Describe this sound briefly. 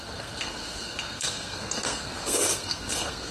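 Close-miked eating.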